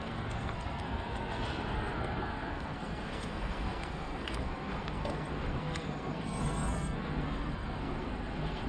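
Steady road traffic noise from passing cars, heard from a moving bicycle, with the bike's own rolling noise and a few faint light clicks.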